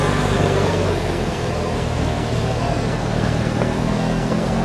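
Steady low hum of an idling engine under a constant hiss of background noise.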